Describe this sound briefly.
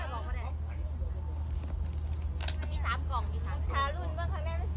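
Women's voices talking and exclaiming over a steady low rumble.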